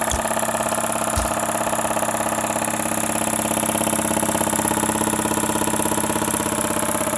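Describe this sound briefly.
PM Research No. 2 model steam engine running steadily on compressed air.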